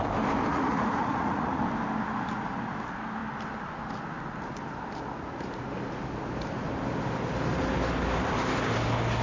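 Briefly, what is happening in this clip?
Road traffic.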